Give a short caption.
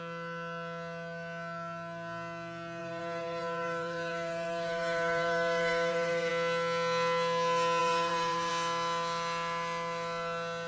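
ACA Allertor 125 rotating outdoor warning siren sounding its steady Alert signal, one unwavering chord-like tone.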